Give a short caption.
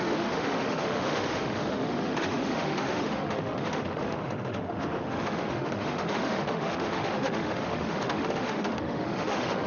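Strong wind buffeting the camera microphone on an exposed ridge, a loud steady rumbling roar that gusts slightly.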